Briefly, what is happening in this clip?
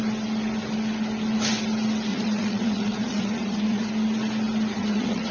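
Jewelry laser welding machine running while it starts up after the laser is activated: a steady, loud hum with one constant low tone, with a few faint short ticks now and then.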